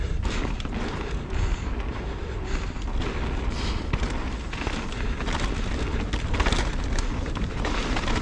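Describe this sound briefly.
Mountain bike riding fast down a dirt and gravel trail: tyre noise and gravel crunch, with frequent knocks and rattles from the bike over bumps, under a heavy low wind rumble on the action camera's microphone.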